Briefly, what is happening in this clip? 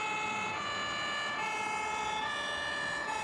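RC model fire engine's sound module playing a two-tone siren, its high and low notes alternating steadily over background noise.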